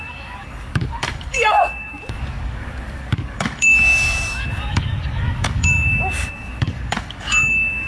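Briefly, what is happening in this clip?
A football struck toward a goalkeeper and caught in her gloves, again and again: sharp thuds in quick pairs, four pairs in all.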